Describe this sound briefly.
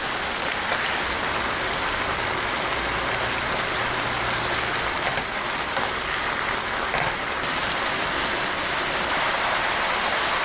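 Soy-sauce braising liquid bubbling and sizzling around julienned burdock root in a wok as it reduces to a sticky glaze, with scattered small pops.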